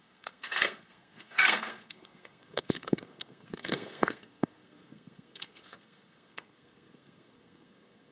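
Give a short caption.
Scraping, rubbing and clicking from a small aluminium bench vise and a steel tape measure being handled on a metal workbench.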